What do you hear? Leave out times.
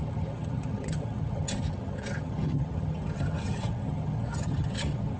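Metal disher scraping cake batter from a stainless steel mixing bowl.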